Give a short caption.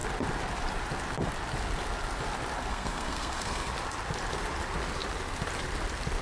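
Steady rain falling.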